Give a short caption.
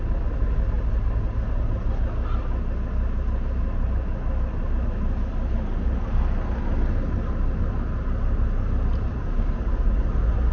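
Outdoor street ambience: a steady low rumble of road traffic.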